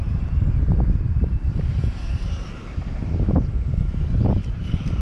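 Low, buffeting wind noise on the camera microphone, with footsteps on a concrete path landing as short thuds every second or so.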